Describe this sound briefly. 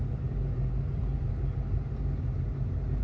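Engines of classic and muscle cars running at low speed as the cars roll past one after another: a steady, deep engine sound.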